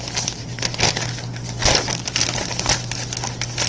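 Wrapping material crinkling and crackling as it is handled, in irregular bursts of crackles with a louder crunch about two seconds in.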